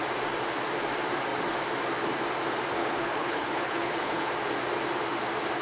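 Haier ESAQ406T window air conditioner's indoor blower fan running on high with the compressor off, a steady rush of air through the evaporator coil as the frosted coil defrosts.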